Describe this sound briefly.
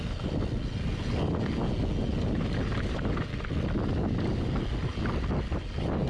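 Wind buffeting the action camera's microphone over the crunch of mountain bike tyres on a loose gravel trail at descending speed, with frequent rattles and clicks from the bike over bumps.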